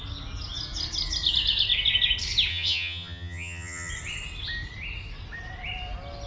Soundscapes > Nature
A recording in a a garden, in the evening of a local B&B.